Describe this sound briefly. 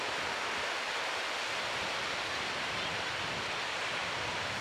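Surf breaking on a beach: a steady rushing noise of waves and white water.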